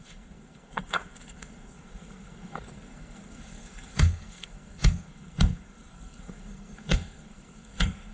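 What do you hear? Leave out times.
Flat stones clacking against each other as they are picked from a pile and set down.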